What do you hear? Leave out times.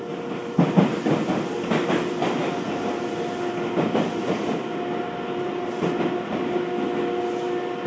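Odakyu 1000-series electric train running, heard from inside the passenger car: a steady electric motor whine over running noise.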